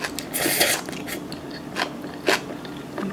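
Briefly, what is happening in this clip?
Cup of Buldak spicy stir-fried instant noodles being eaten close to the microphone.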